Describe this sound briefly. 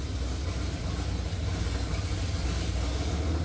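Engine of a C50 truck build running with loud open exhaust through uncapped headers.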